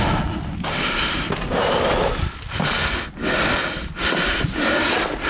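A hiker breathing hard with exertion, a noisy breath about every second, starting with a low grunt.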